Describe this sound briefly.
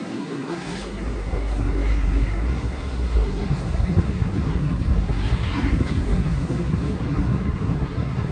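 A steady engine hum with even low tones.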